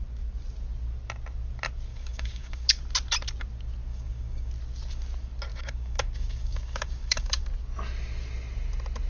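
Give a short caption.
Scattered small clicks and light taps of a T5 Torx screwdriver working the bottom-cover screws out of a laptop, with brief squeaks from the screwdriver, whose head is poorly lubricated or worn. A steady low hum lies underneath.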